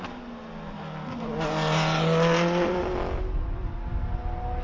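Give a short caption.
Race cars passing at speed one after another, chiefly the Corvette C8.R with its 5.5-litre flat-plane-crank V8. Each engine note falls in pitch as the car goes by, with sudden breaks at gear changes.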